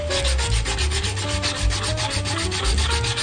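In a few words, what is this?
sanding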